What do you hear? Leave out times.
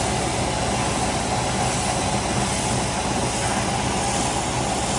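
Spindle sander running steadily, its motor humming under a continuous hiss as the sanding drum shapes the wooden hub of a propeller pressed against it.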